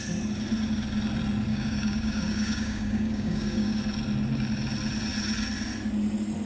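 Wood lathe running with a steady hum while a hooked hollowing tool cuts the inside of a spinning wooden pot, a continuous scraping of the cut that eases off near the end.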